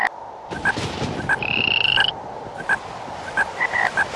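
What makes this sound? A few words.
frog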